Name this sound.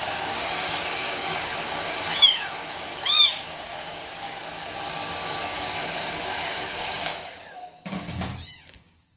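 kitten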